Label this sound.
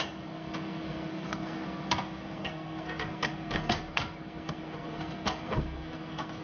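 bolts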